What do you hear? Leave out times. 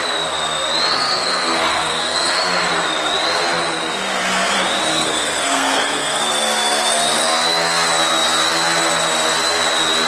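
Small electric motor and propeller of a Breeze Pro FP3 indoor foam plane whining in flight.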